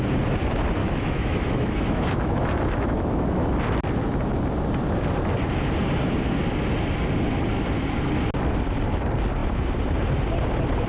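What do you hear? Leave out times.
Heavy wind rush over the microphone of a Royal Enfield Himalayan motorcycle under way, with the bike's engine and road noise underneath.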